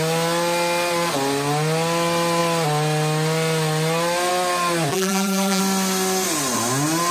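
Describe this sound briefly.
Large Stihl chainsaw running at high revs as it cuts through a huge tree root.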